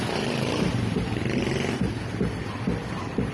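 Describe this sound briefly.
Street traffic passing close by: a heavy truck.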